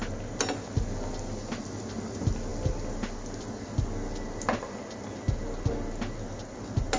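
Hara bhara kababs (spinach patties) deep-frying in hot oil on medium heat: a steady crackling sizzle, with a few sharp clicks.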